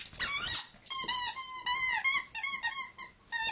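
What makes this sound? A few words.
squeaky toy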